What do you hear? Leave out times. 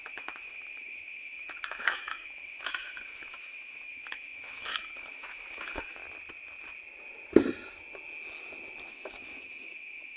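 Crickets trilling steadily on one high pitch, faint, with a few soft knocks of a notebook being handled on the table.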